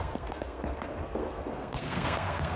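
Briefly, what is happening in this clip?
Daytime aerial firework shells bursting in loud explosions.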